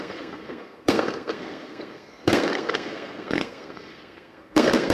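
Aerial firework shells bursting overhead: sharp bangs about a second in and again past halfway, then a quick run of three near the end. Each bang trails off in a rolling echo, with smaller pops between.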